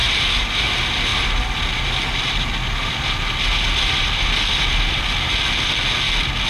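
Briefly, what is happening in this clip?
Steady vehicle engine and road rumble with wind buffeting the microphone.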